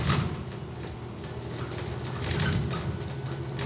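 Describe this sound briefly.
Inside an Iveco Urbanway 12 natural-gas city bus under way: engine and road noise.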